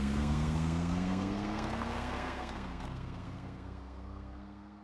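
Car engine accelerating away: its note rises, dips about two and a half seconds in, then holds steady while the sound fades into the distance.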